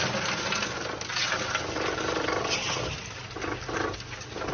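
Live crawfish clicking and scraping on a stainless steel sorting table as they are spread out by a gloved hand, with many small sharp clinks, over the steady hum of the crawfish boat's engine running.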